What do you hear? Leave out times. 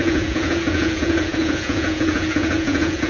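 Long freight train of hopper wagons rolling past on the rails: a steady rumble with a wavering hum over it.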